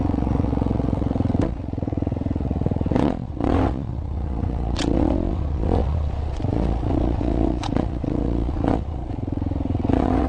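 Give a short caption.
KTM dirt bike engine running and revving up and down as it is ridden over rough cross-country trail. Frequent clattering knocks and rattles from the bike run through it.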